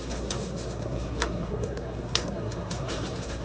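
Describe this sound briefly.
Plastic shrink wrap on a vinyl LP sleeve being cut with scissors and peeled off: scattered snips, scrapes and clicks of handling.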